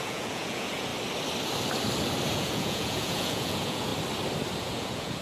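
Sea surf washing and breaking against the rocks at the foot of the cliff: a steady rushing noise.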